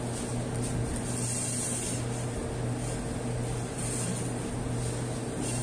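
Steady low machine hum, with a few brief rustling hisses from a paratha flatbread being torn by hand.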